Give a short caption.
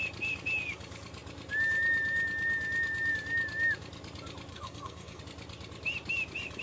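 High-pitched whistling in phrases.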